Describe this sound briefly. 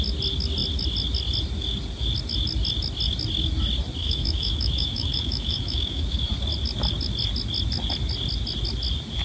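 Night-calling insects chirping: one keeps up a steady run of pulses.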